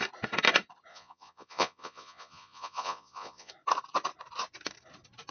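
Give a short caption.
Cardboard medicine boxes being handled and blister packs of capsules slid out of them, with crinkling, scraping and many short plastic clicks as the blisters are dropped onto a glass table.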